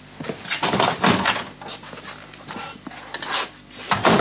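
Knocking and clattering on wood: a cluster of knocks about a second in and a louder clatter near the end.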